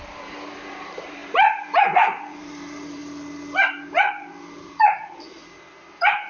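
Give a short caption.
German Shepherd puppy barking.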